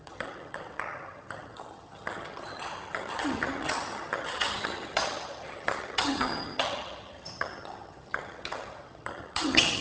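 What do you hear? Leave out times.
Table tennis rally: the celluloid ball clicks again and again off the rubber paddles and the tabletop at an uneven pace.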